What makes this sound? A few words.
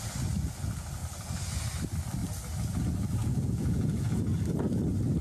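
pouring grain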